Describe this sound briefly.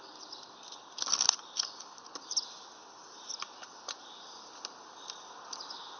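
Small birds at a clear plastic water tray: sharp taps and clicks of feet and beaks on the plastic.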